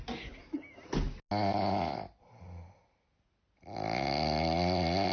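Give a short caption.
Pet snoring loudly.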